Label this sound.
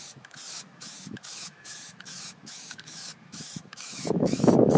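spray can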